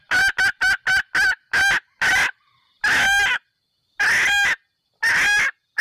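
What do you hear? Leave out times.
Hen junglefowl cackling: loud, sharp 'kek' notes in quick runs of several notes, with short breaks between the runs. It is the female's call used as a lure to bring junglefowl males in.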